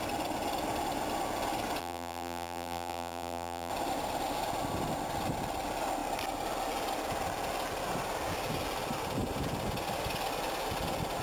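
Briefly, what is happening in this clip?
BR Class 25 diesel locomotive's Sulzer six-cylinder engine running steadily while the locomotive shunts slowly through the yard.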